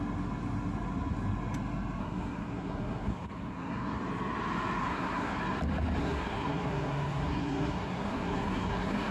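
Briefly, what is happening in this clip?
Emeril Lagasse Power Air Fryer 360 XL running.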